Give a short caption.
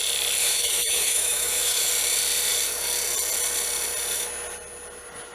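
A lathe gouge cutting into spinning cedar, a steady hissing scrape of shavings over the hum of the running wood lathe.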